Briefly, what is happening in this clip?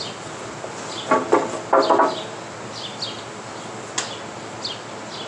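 Repeated rubbing strokes of a gloved hand wiping stain along a rough wooden fence board.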